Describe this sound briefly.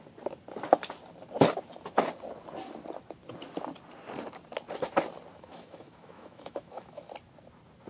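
A cardboard LEGO Hero Factory set box handled and pried at, giving many small clicks, crinkles and scrapes as its tape seal holds.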